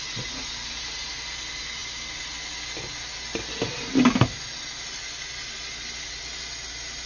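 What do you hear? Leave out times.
Stovetop pressure cooker hissing steadily as steam escapes through its lid valve.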